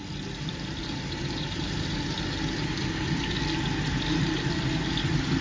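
Water at a rolling boil in a stainless saucepan, bubbling steadily as shrimp are dropped in, with fish frying in oil in the next pan.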